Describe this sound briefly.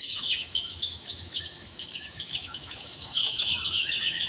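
Dense, continuous high chirping of insects and small birds.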